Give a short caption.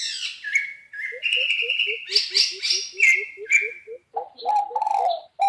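A coucal's deep hooting call.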